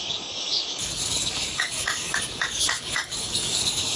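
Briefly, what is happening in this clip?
Fruit bat colony squeaking and chattering in the trees overhead as a dense, continuous high chatter.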